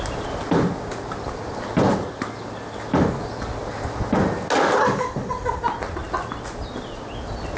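A tennis ball hit back and forth with tennis rackets across a table tennis table: five sharp knocks of the ball striking the racket strings and bouncing on the table, roughly a second apart, the last two close together about four and a half seconds in.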